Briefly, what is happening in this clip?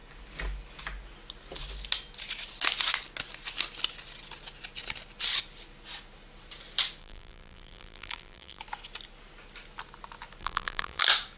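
Paper and plastic packaging being handled and torn as disposable chopsticks are unwrapped: scattered small rustles, crinkles and clicks.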